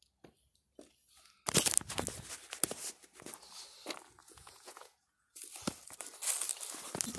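Phone handling noise as the phone is picked up: fingers rubbing and knocking against the microphone in loud, crackly spells, with a short break a bit past halfway.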